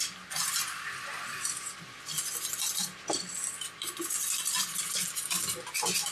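Wire whisk beating flour batter in a stainless steel mixing bowl: quick, uneven metal-on-metal clicks and scrapes that get going about two seconds in.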